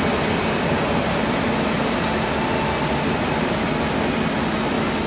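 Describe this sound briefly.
Wirtgen cold milling machine at work: its diesel engine running under load while the cutting drum grinds the old asphalt off the street. A loud, steady mechanical din with a held engine tone and a few sharp knocks.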